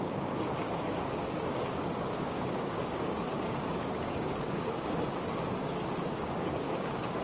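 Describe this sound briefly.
Steady rain, a dense even hiss of drops splashing without letup.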